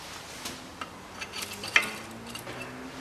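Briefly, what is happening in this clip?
Scattered light metallic clicks and clinks of a socket and long wrench bar being fitted onto a car's front drive-shaft hub nut, to check its tightness by hand.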